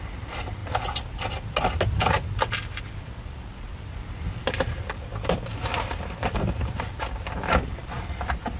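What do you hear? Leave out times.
Small screwdriver backing out the screws on the underside of a Lenovo G510 laptop. Scattered clicks and light metallic clinks come from the screws and the plastic base cover being handled and lifted off.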